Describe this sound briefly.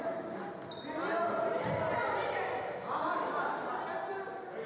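A basketball bouncing on a hardwood court in a large gym hall, several sharp bounces over the stretch, under the calls and shouts of players and coaches during play.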